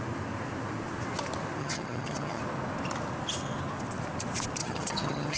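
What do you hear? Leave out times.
Tennis balls being struck and bouncing on a hard court.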